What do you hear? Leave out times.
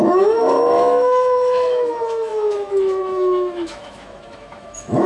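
A dog howling.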